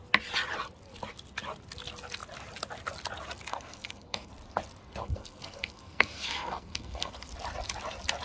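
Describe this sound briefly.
Wooden spoon stirring a thick, wet eggplant dip in a bamboo bowl: wet squelching with repeated clicks and knocks of the spoon against the bowl.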